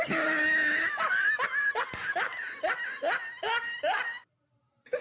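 A man laughing hard in repeated bursts, about two a second. The laughter cuts off suddenly about four and a half seconds in, and after a brief silence it starts again near the end.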